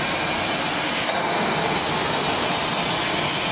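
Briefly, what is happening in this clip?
LZ-1500 open dual-shaft mixer running on test, its anchor agitator and high-speed disperser motors giving a steady, loud machine noise with several high whining tones. The whines change pitch abruptly a few times.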